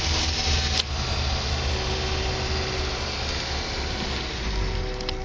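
A steady low rumble and hiss, with the chord of a distant train horn sounding faintly from about one and a half seconds in and growing clearer near the end as the train approaches.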